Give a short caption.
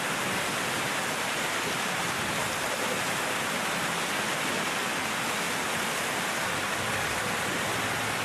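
Steady loud rush of churning water from an artificial wave pool's breaking waves.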